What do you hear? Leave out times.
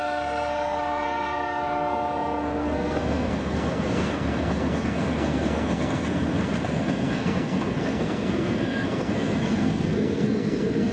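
Canadian Pacific freight train passing close by, led by diesel locomotives whose horn sounds three long blasts, a chord of several tones, over the low throb of the engines. After the horn the covered hopper cars roll past with steady wheel rumble and clickety-clack on the rail joints.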